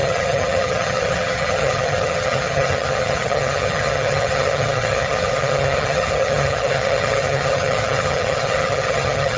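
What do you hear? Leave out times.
Blower fan of a 3 kW electric heater running steadily, a constant whirring rush of air with a hum through it. The heater is on and blowing hot air.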